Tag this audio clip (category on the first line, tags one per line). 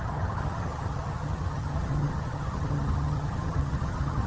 Soundscapes > Nature
alice-holt-forest
natural-soundscape
phenological-recording
field-recording
nature
soundscape
meadow
raspberry-pi